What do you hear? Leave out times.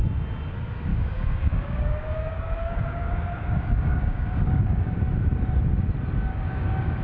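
Boeing 777's twin jet engines spooling up.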